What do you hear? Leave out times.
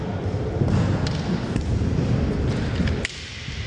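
Kendo sparring: bamboo shinai clacking against each other in several sharp cracks, with bare feet thudding and stamping on a wooden floor.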